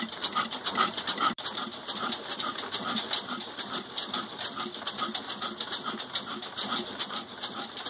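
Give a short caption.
Old Ruston Hornsby single-cylinder diesel engine running steadily.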